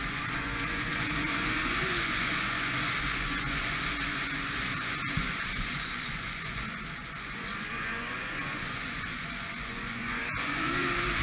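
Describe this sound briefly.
Ski-Doo MXZ 600 XRS snowmobile engine running on the move, its pitch rising and falling with the throttle, over a steady rushing noise.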